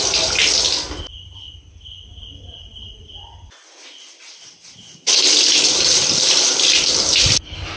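Shower water running and splashing in two loud stretches: about a second at the start, and about two seconds from just past the middle, with a quiet gap between them.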